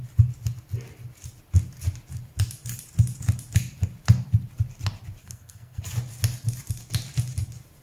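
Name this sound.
spatula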